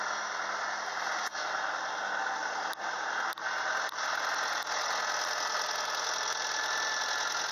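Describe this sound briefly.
Old Komatsu hydraulic excavator's diesel engine running at a steady speed.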